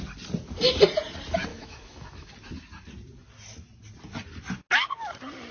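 Pugs whining and yipping in short calls that fall in pitch, starting about four and a half seconds in. Before that, only faint knocks and clicks.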